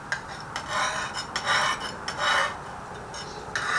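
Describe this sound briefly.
Coarse side of a handheld sharpening stone scraped in short strokes along the edge of a survival shovel's steel blade.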